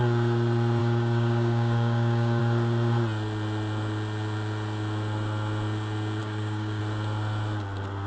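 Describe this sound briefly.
Electric motor and propeller of a HobbyKing MX2 foam RC plane, heard from a camera inside the plane, whining steadily.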